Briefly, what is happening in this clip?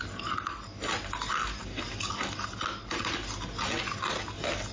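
Hard ice being bitten and chewed, a dense, irregular run of sharp crunches and cracks, with ice chunks knocking against each other in a plastic basin.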